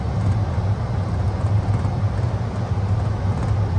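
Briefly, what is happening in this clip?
2016 Bard 4-ton wall-hung heat pump running steadily in heat mode: an even rush of fan air over a steady low hum.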